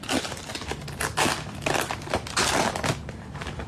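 A foil trading-card pack being torn open by hand, the wrapper crinkling in irregular rustles that die down near the end.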